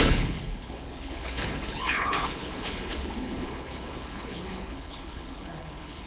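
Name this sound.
cat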